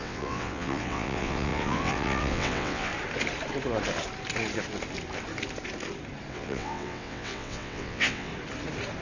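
Indistinct voices in the distance over steady outdoor background noise, with a few sharp knocks or clicks.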